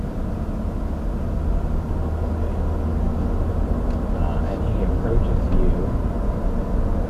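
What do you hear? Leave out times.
Steady low rumble of road and engine noise inside a moving car as it gathers speed.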